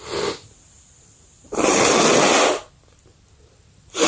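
A person with a head cold: a brief faint breath, then a loud, noisy rush of air through the nose and mouth lasting about a second.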